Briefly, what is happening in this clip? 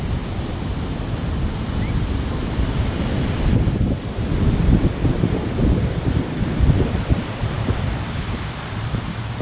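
Wind gusting on the microphone, a heavy fluctuating rumble.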